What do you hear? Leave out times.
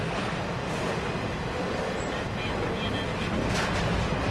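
Double-stack intermodal well cars rolling past at speed: a steady heavy rumble of wheels on rail.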